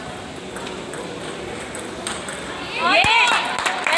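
Table tennis ball ticking faintly off bats and table in a rally in a large hall. About three seconds in, a loud voice call rings out, with a few sharp knocks of the ball.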